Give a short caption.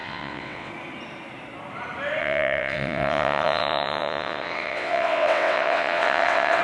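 Indoor volleyball rally: the ball is served, struck and hits the floor, with players and spectators shouting, all echoing in a large sports hall.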